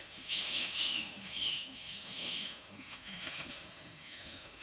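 Baby monkey giving a run of about six short, high-pitched squeals, each under a second, several sliding down in pitch at the end.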